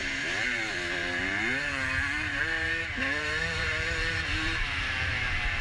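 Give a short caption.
Vintage motocross bike's engine under hard throttle, heard from on board.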